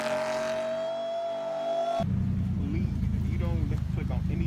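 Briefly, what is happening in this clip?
Ford Mustang 5.0 V8 doing a burnout in its own tyre smoke, the engine revving up and down again and again as the rear tyres spin.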